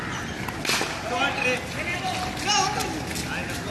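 A cricket bat strikes a tennis ball once with a sharp crack just under a second in, followed by players shouting.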